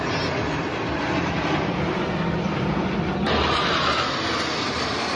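Jet engine noise from a formation of fighter jets flying over: a loud, steady rumbling roar. It changes abruptly a little past halfway through.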